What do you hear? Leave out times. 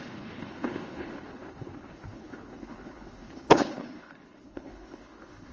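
World Class Fireworks 'Pigskin' firework cake firing its shots.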